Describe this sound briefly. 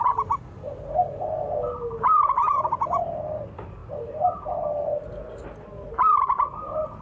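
Zebra dove (perkutut) cooing.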